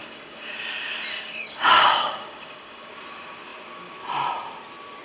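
A tired hiker breathing out heavily: one strong sighing exhale about two seconds in and a softer one near the end. It is the breathlessness of being worn out from walking in the heat.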